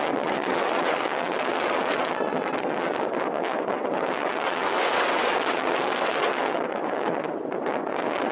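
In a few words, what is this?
wind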